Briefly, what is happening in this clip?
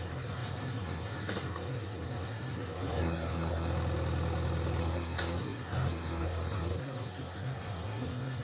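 JCB 3DX backhoe loader's diesel engine running, its note swelling and falling with load as the backhoe works.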